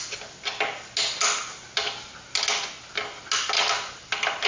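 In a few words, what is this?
wrench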